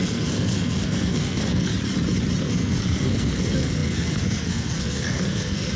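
Lego Technic model's electric motor and gear train running steadily as it drives the forwarder's crane.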